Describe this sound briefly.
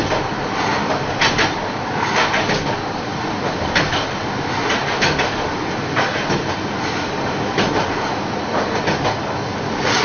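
Toyohashi Railroad T1000 tram pulling away and running along street track. Its traction motor whine rises in pitch as it gathers speed, over a steady running noise that grows louder, and the wheels click sharply many times over the rails.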